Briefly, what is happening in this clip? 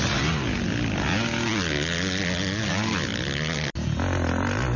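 Motocross dirt bike engines revving hard, their pitch climbing and dropping again and again as the riders work the throttle and shift gears. Several separate bikes are heard one after another.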